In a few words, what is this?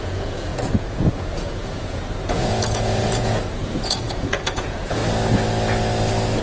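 sewing machine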